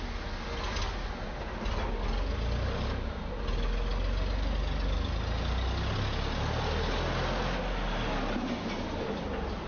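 Modified Ford 3600 tractor's diesel engine running as the tractor drives up and passes close by, a deep, steady rumble that grows louder about two seconds in and eases off after about eight seconds.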